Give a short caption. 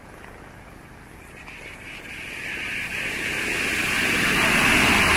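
A bus passing close by on the rain-soaked road.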